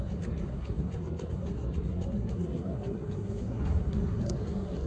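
Steady low rumble with a constant low hum underneath: an engine running.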